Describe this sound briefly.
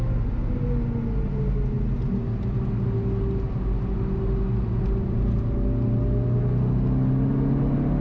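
Volkswagen Golf 7 GTI TCR's turbocharged 2.0-litre four-cylinder engine pulling hard at speed, heard from inside the cabin with road and tyre noise.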